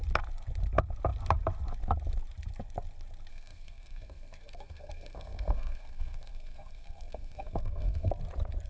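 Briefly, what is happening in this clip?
Water sloshing and bubbling heard through an underwater camera housing, with a steady low rumble and scattered clicks and knocks from the speargun and shaft being handled.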